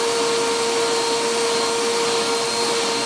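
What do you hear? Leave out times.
Vacuum cleaner running steadily, its hose and brush nozzle being drawn through a cat's fur; a constant hum sits under the rushing air.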